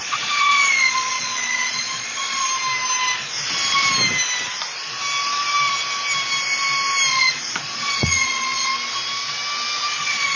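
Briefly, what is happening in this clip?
Handheld trim router spinning at high speed and cutting the edges of pine pieces: a high whine over a hiss of chips, its pitch dipping and recovering again and again as the bit takes more or less wood.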